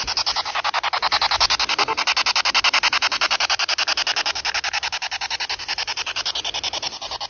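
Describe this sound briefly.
Static hiss from a handheld ghost-hunting radio sweep device (spirit box), chopped into fast, even pulses as it scans.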